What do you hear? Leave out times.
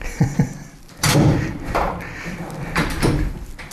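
Bathroom vanity cabinet under a washbasin being handled.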